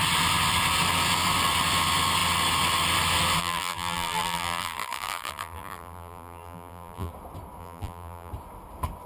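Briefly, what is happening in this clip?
Gaui 330X quadcopter's electric motors and propellers running, heard from the onboard camera as a steady hum with a wavering whine.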